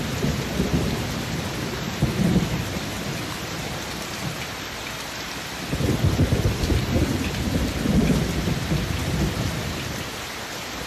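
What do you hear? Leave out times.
Steady rain under three rolls of thunder.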